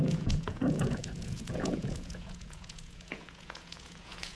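Eggs frying in oil in a skillet, the fat crackling and popping with scattered sharp ticks, one louder pop a little past three seconds in. A few dull bumps in the first two seconds.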